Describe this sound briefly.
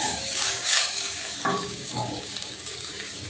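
Wooden spatula stirring and turning cooked rice in a stainless steel kadai, with repeated scrapes and light knocks against the pan over a soft sizzle of oil on a low flame.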